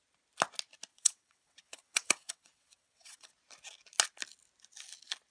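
A plastic toy capsule being unwrapped and opened: its paper label and plastic wrapping tearing and crinkling, with scattered sharp plastic snaps and crackles.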